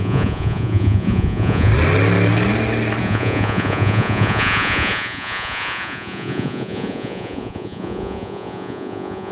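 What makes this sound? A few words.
drag car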